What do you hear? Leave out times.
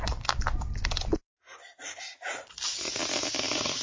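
A rabbit chewing a strawberry close to the microphone.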